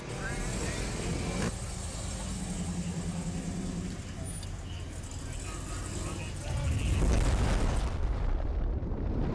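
A 1971 convertible's engine running low and rumbling, then getting much louder about six and a half seconds in as the car pulls away.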